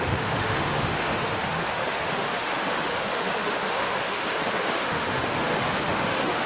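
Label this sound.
creek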